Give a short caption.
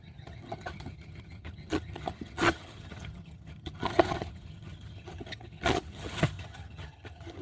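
Irregular knocks, scrapes and rustles of a long-handled oil palm harvesting sickle pole being worked into the palm's crown against the frond bases and leaves.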